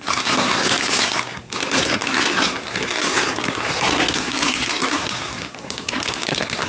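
Plastic wrap crinkling and rustling as it is pulled off an intake manifold by hand, in busy bursts with a couple of brief pauses.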